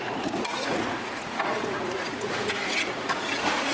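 Irregular knocks and clicks of utensils and food being handled at a snack stall, with voices in the background.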